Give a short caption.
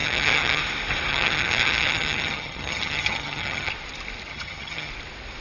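Kayak paddling on choppy water: paddle strokes splashing and water lapping at the hull, with wind buffeting the microphone as a steady low rumble. The splashing hiss swells and eases a few times.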